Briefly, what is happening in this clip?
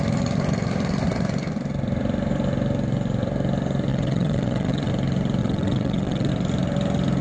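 Boat engine running steadily.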